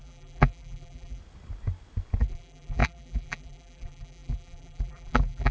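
Handling noise on an action camera: irregular knocks and bumps against its body, about one or two a second, over a low rumble.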